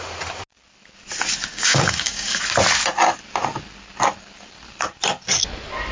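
A flat metal opener key working the plastic cap off a metal oil tin: a run of scraping crackles and clicks, with two sharp clicks about four and a half seconds in.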